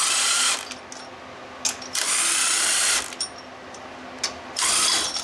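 Cordless power tool spinning a socket to loosen cylinder head bolts, in three short runs of about a second each with pauses between.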